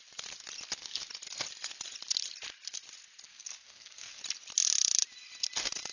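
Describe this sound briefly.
Rapid small clicks, knocks and rattles of hand work on a timber roof frame.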